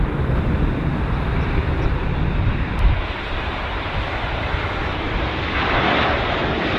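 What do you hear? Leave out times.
Jet airliner's engines heard on landing approach, a steady noise with a thin whine that slowly falls in pitch late on, over gusty wind rumble on the microphone.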